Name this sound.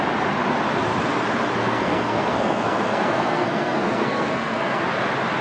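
traffic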